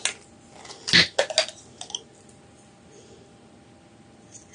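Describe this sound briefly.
Metal twist-off cap being unscrewed from a glass bottle: a few sharp clicks.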